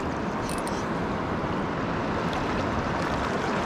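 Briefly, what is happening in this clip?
Steady wash of small waves and moving water, growing a little louder, with a few faint high ticks.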